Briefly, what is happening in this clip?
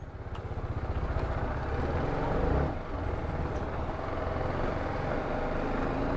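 Motorcycle engine running at low road speed in a low gear, with a fast, steady firing pulse.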